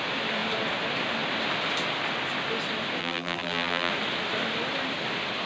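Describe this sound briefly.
Typhoon-force wind and heavy rain lashing a house, rain driving against a louvered jalousie window in a steady rush.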